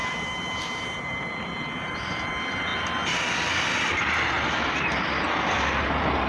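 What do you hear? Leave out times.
Small birds chirping repeatedly over a steady low rumble from a large construction site.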